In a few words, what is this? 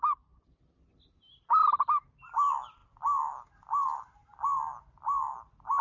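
zebra dove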